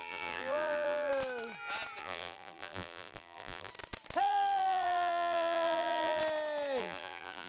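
Ground fountain firework spraying sparks with a scatter of sharp crackles. Two long drawn-out tones sound over it: a short falling one near the start, and one about halfway through that holds nearly steady for close to three seconds before dropping away.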